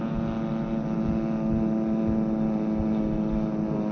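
Stinger 26cc two-stroke gasoline engine of a radio-controlled Beechcraft Staggerwing model airplane in flight, a faint, steady drone at nearly constant pitch.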